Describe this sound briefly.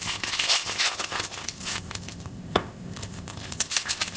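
Packaging being crinkled and torn by hand as trading card packs are opened, in irregular bursts with scattered sharp clicks.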